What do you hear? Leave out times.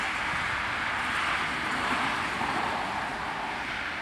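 Steady rush of road traffic, with gentle swells and no distinct events.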